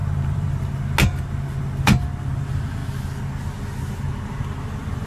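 Two sharp plastic clicks about a second apart, the second louder: the centre-console armrest lid being shut and latching. Under them runs a steady low hum from the idling car.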